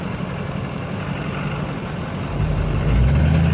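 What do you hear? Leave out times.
Duramax V8 turbodiesel pickup engine running steadily at low revs under load as it tows a loaded trailer over dirt.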